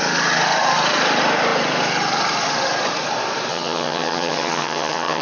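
A distant engine drone, swelling about half a second in and then easing off, with a single sharp click near the start.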